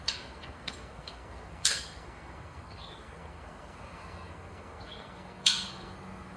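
Two shots from an Evanix K550 PCP revolver-action air rifle, about four seconds apart, each a sharp crack that dies away quickly. A few light mechanical clicks of the rifle's action come before the first shot.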